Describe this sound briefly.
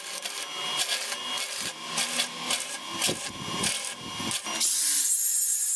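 Knocks and scrapes of galvanized steel square tubing being handled.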